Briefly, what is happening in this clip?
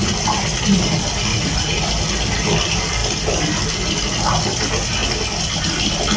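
Tap water running and splashing into a plastic basin while pots and pans are washed under it, with a brief knock of cookware now and then.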